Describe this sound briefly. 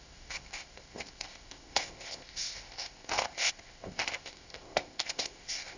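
Small scissors cutting through folded paper in a series of faint, short snips.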